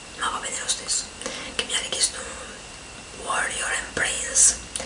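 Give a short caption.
A woman whispering close to the microphone, in short phrases broken by brief pauses.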